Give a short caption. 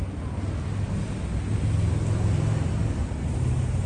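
City street traffic.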